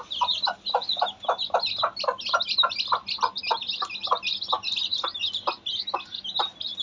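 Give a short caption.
A mother hen clucking to her newly hatched chicks over their constant high peeping.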